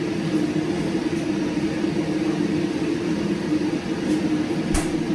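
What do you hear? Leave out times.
An egg frying in hot oil in a pan.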